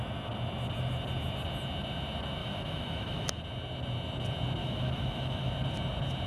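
A steady low engine-like drone, with a single sharp click about three seconds in.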